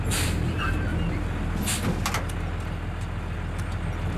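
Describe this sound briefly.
Engine of an old army truck running with a steady low rumble.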